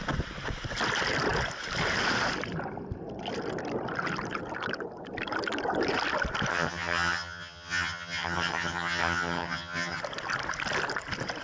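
Water rushing and splashing around a camera sliding down a water-park slide and into the splash pool. The sound goes dull for a couple of seconds about three seconds in as the camera goes under the water, then churning splashes return.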